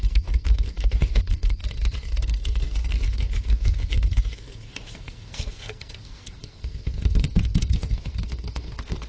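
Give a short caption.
Fingers tapping and scratching on a sturdy red plastic party plate held close to the microphone, a rapid stream of small clicks over a deep handling rumble.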